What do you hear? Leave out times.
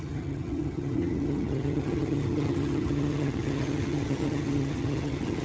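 A passenger train hauled by a GE-built GEA-class diesel-electric locomotive pulls slowly into the station.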